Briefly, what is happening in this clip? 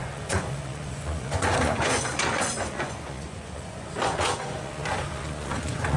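Kobelco excavator engine running steadily while its bucket scrapes and knocks against rocks, with repeated clanks and grinding scrapes.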